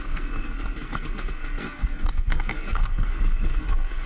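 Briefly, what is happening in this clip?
Yamaha YZ250 two-stroke dirt bike engine running steadily while riding a rough trail, with frequent knocks and clatter from the bumps.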